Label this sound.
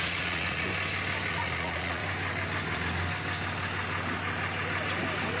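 car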